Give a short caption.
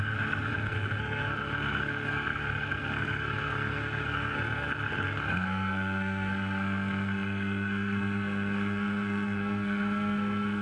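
Trophylite desert race truck's engine running hard at a steady high speed, with constant road and wind rumble.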